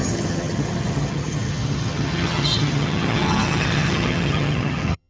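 Street traffic dominated by motor scooters: a steady wash of small engines and tyres passing, with a brief high beep about two and a half seconds in, cut off abruptly near the end.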